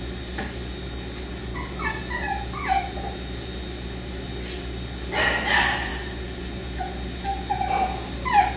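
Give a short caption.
Cockapoo puppies giving short whimpers and yips, several falling in pitch, in scattered bunches.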